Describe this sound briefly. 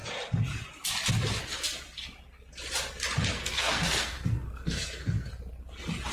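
Thin Bible pages being leafed through and turned in quick, irregular rustles, someone searching for a passage.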